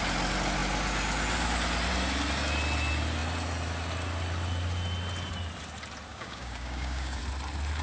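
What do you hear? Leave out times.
Heavy diesel dump truck passing close by, its engine rumbling under load as it goes.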